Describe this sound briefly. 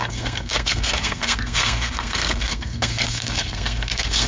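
Paper rustling and crinkling in the hands: a printed paper insert being folded and slid into a kraft paper bag pocket, with many irregular short crackles.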